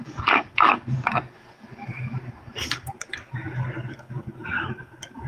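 A handful of sharp clicks and knocks at irregular intervals, over a faint low hum.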